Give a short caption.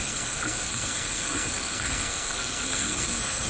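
Steady hiss with a constant high-pitched band, broken by three sharp clicks.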